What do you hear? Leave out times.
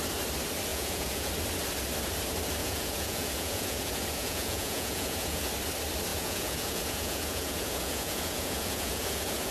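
Steady rush of water pouring over rocks close by, an even noise with no breaks or changes.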